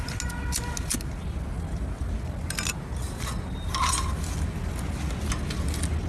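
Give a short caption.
Light metallic clicks and clinks, some with a brief ring, from the wires of a metal fan guard being handled.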